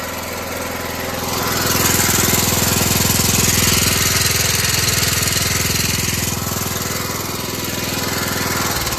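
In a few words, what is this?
pressure washer engine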